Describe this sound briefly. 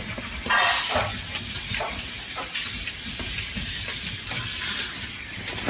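Tableware being handled.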